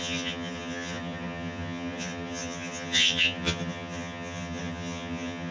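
Hands fiddling with a small object: faint scattered clicks and a short burst of clicking and rustling about three seconds in, over a steady low hum.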